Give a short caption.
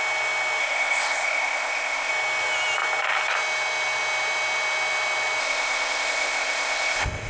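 Steady hiss with a thin high whine, typical of old camcorder tape playback.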